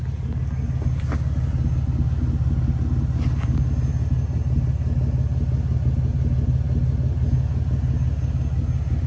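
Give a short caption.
Toyota 3.4 L V6 (5VZ-FE) idling steadily at about 800–900 RPM, fully warmed up, heard at the tailpipe through a Flowmaster FX stainless muffler with 2.25-inch inlet and outlet.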